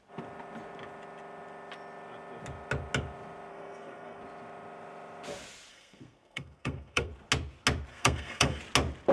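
A shingle hatchet's hammer face nails larch shingles to wooden roof battens. There are a few light taps, then in the second half a quick run of about a dozen sharp blows, roughly three a second, getting louder. Under the first half a steady, even-pitched hum runs and stops about halfway through.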